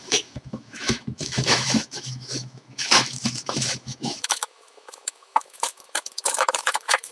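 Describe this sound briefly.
Cardboard shipping box being opened by hand: packing tape pulled and cardboard flaps and inserts rustling and scraping in irregular bursts.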